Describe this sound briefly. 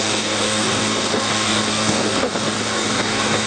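Motorboat engine running steadily at speed, with wind buffeting the microphone.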